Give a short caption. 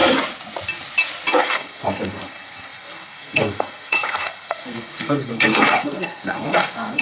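A metal ladle scrapes and clatters irregularly against an aluminium pot as duck pieces are stir-fried, over a steady sizzle.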